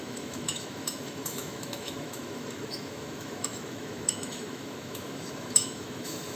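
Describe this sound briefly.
Raw rice grains poured from a bowl into a pressure cooker: scattered light clicks and ticks.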